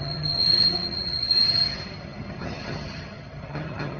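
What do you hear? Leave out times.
Randen streetcar running by, its wheels squealing on the rails in a steady high whine over a low running hum.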